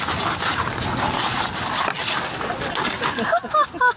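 Rough outdoor noise with knocks and scuffing as a man is thrown off a seesaw onto gravel, with a sharper knock about halfway through. Short, high-pitched vocal cries follow near the end.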